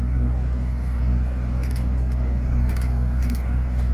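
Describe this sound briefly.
An engine idling with a steady low hum that does not change.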